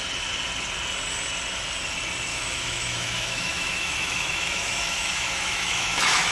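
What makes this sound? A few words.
caulking gun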